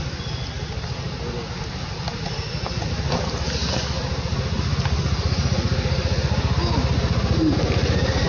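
A motor's low rumble of fast, even pulses, growing louder partway through.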